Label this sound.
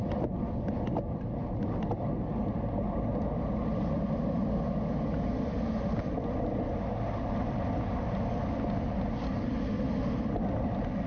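wind noise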